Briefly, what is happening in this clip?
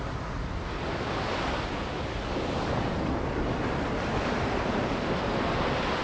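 Small sea waves breaking and washing up a sandy shore.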